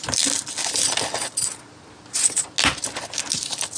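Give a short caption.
Hands crushing and crumbling dusty, crunchy powder blocks: an irregular run of sharp crunches and crackles, with a few louder snaps, over a softer gritty rustle of powder and fragments.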